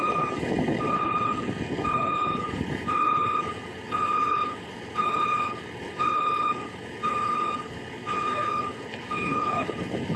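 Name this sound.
backup alarm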